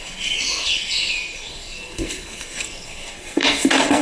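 Small birds chirping faintly in the background, then a quick run of sharp clicks and knocks near the end, from handling things on the kitchen table.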